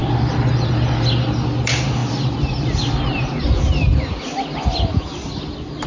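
Small birds chirping in quick, short calls again and again over a steady low hum, with a few louder low thumps a little past the middle and two sharp clicks.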